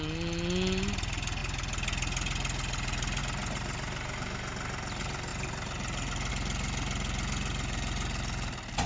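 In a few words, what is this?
tractor engine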